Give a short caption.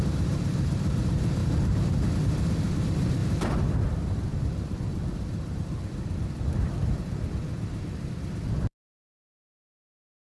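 An old pickup truck drives up and comes to a stop.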